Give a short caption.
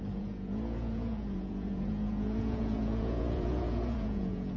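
Polaris RZR 1000 side-by-side's twin-cylinder engine running under load while driven over snow, its pitch repeatedly rising and falling with the throttle.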